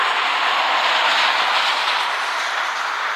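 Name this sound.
jet engine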